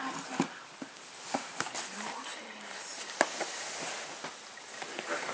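Cardboard box and plastic packaging of a model locomotive being handled: scattered clicks, crinkles and light knocks.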